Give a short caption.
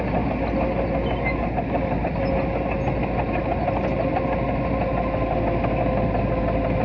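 Diesel engine of a small bulldozer or dump truck running steadily under load, with a steady whine above the engine rumble.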